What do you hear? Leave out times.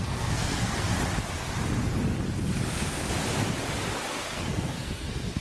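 Small waves breaking and washing up a pebble beach.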